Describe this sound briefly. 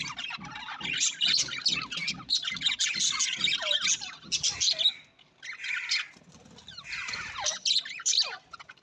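A flock of budgerigars (budgies) chattering, with rapid chirps, warbles and squawks overlapping.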